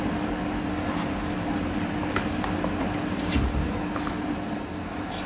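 Hands turning and handling a cardboard headphone box: soft scraping and a few light taps, over a steady low hum.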